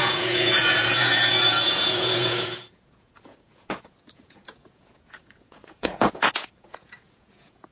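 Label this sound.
power saw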